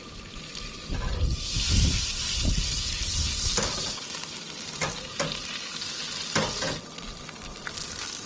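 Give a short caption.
Garlic butter shrimp frying in a skillet.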